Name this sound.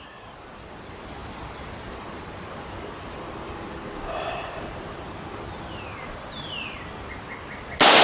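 rifle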